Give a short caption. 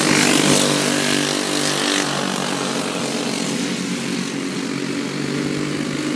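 Racing karts at speed, several small engines running together.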